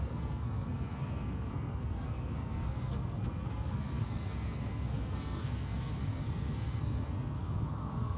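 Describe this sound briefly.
Shinkansen bullet train running at speed, heard from inside the passenger car: a steady low rumble of wheels and air.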